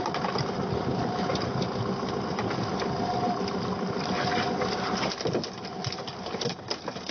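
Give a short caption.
Small boat's engine idling steadily, with scattered clicks and knocks of fishing tackle being handled on deck.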